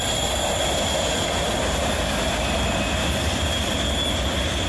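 Freight cars' wheels squealing steadily as they round a curve, several high thin tones held over the rumble of steel wheels on the rails, slowly getting quieter.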